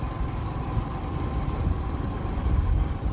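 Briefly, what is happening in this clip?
A vehicle driving along a road: a steady engine and road-noise rumble with a faint steady whine.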